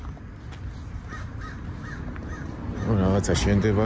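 A crow cawing: a quick run of about five short caws around the middle, over a steady low background rumble. A person's voice starts near the end and is the loudest sound.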